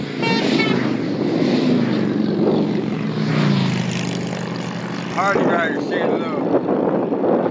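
Motorcycle engines droning, the pitch sliding down between about one and a half and three and a half seconds in as they go by.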